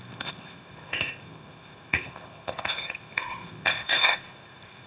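Fork and knife clinking and scraping against a ceramic plate while cutting a soft pancake into small pieces: a handful of scattered clinks, the loudest pair about four seconds in.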